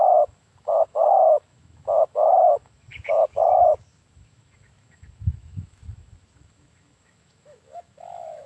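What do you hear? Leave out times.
Spotted dove cooing: a run of about nine short coo notes.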